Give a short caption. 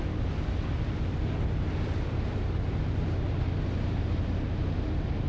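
Low, steady drone of a passing general cargo ship's diesel engine, with wind buffeting the microphone.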